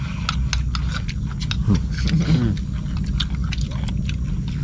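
Sounds of people eating: many short, irregular clicks and clinks over a steady low hum, with a brief faint voice about two seconds in.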